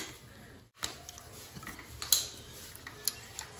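Scattered small clicks and handling noises of gloved hands working a plastic wiring connector tab loose at an electric scooter's handlebar stem.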